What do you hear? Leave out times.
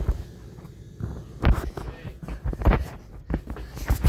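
Footsteps on a hard floor, with irregular knocks and rubbing from a handheld phone being carried while walking.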